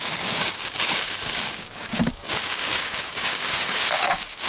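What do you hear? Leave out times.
A plastic bag rustling and crinkling loudly as it is handled.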